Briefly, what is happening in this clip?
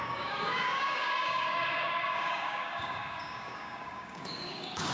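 Volleyball rally in a sports hall: the ball is struck sharply several times, with players' voices calling out between the hits.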